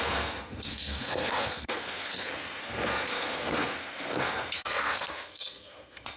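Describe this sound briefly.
Coffee beans being stirred and scraped with a metal utensil in an aluminium pot as they roast, a rattling, scraping noise with many sharp clicks.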